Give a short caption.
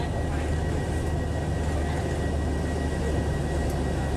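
Interior noise of a moving coach: steady diesel engine drone and road noise heard from inside the passenger cabin.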